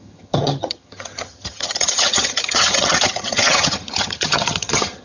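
Foil wrapper of a Topps baseball card pack being torn open and crinkled by hand, a run of crackling tears starting about one and a half seconds in.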